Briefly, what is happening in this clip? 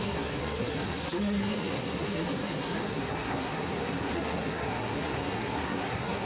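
A vehicle engine running steadily, a continuous low hum, with a couple of short clicks of hand-work on metal parts.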